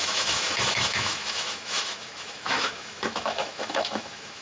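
Plastic bag crinkling as it is pulled off a plastic food container, loudest in the first second or so, then a quick run of light clicks and taps about three seconds in.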